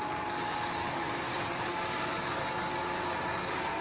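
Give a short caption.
Kubota rice combine harvester's diesel engine running steadily and continuously. The machine is under load, its crawler tracks working through deep, sticky mud as it tries to get free.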